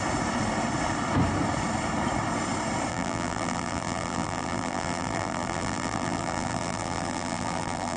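Coleman 530 gasoline pressure stove's burner, warmed up and burning with a steady rushing noise. A single short knock about a second in.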